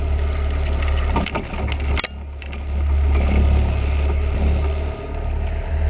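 Fishing boat's engine running under way while trolling, with rushing water and a loud, steady low rumble. Two sharp knocks come about a second and a half and a little over two seconds in.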